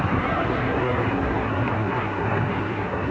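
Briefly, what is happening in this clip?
Steady outdoor ambient noise: an even low rumble with a hiss over it, with no distinct separate events.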